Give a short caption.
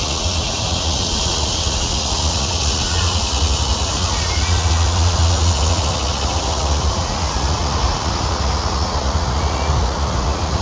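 A steady chorus of summer insects, an even high hiss, over a low rumble.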